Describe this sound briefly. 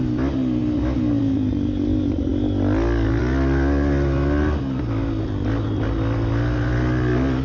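Honda CRF250F's single-cylinder four-stroke engine revving up and down as the dirt bike is ridden on a dirt track.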